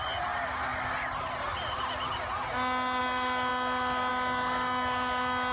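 A huge crowd cheering and shouting, with many overlapping wavering voices and short whistles. About two and a half seconds in, a horn starts and holds one steady note over the crowd for about three and a half seconds.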